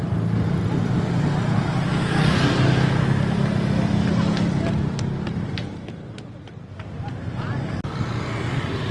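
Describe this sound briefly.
Motorcycle and vehicle engines running and passing close by in street traffic, mixed with the voices of a crowd.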